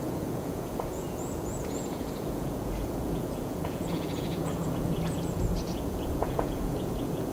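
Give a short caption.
Irregular soft taps and clicks of birds pecking at a wire-cage suet feeder: a white-backed woodpecker and blue and great tits feeding. Short, very high thin tit calls come in now and then.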